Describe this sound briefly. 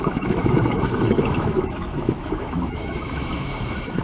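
Scuba regulator breathing heard underwater.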